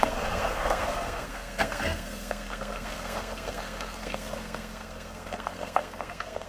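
Woelcke Autark Runner 4x4 camper van's engine running at low speed as the van drives away over grass and loose stones, its hum fading, with a few sharp clicks and knocks along the way.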